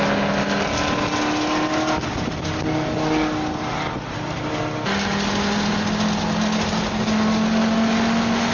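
Engine of the #44 Audi LeMons race car under load, heard from inside the cabin along with wind and road noise. Its drone holds steady pitches, rises slowly in the middle, and jumps abruptly to a new pitch a few times.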